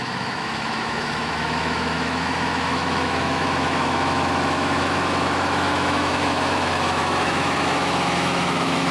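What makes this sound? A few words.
truck engine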